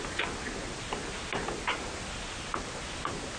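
A handful of short, sharp clicks at uneven intervals over quiet room hiss, the loudest about one and a half seconds in.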